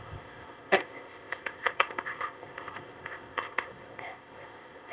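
A cloth rubbing and wiping a small metal hook-race ring from a sewing machine, with light clicks and scrapes as the ring is handled and cleaned of lint and dust. A soft thump opens it and one sharp click comes about half a second in.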